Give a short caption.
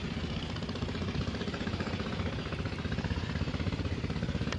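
A small engine running steadily, with a fast even pulse.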